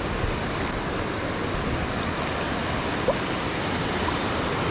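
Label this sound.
water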